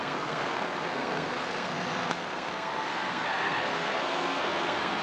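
A field of stock cars racing at speed, many engines blending into one steady, dense noise, with a single brief click about two and a half seconds in.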